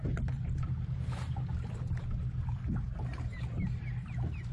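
Bass boat's outboard motor idling steadily, with scattered small knocks. Near the end, short repeated calls begin, about three a second.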